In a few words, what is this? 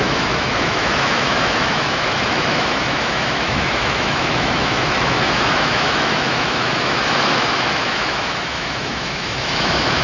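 rain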